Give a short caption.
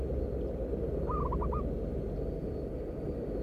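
Zebra dove (perkutut) cooing.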